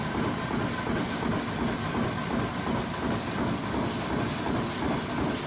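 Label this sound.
stamping press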